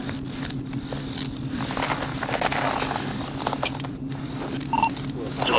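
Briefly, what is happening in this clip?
Steady low hum of an idling police patrol car heard from its dashcam, with scattered clicks and rustles.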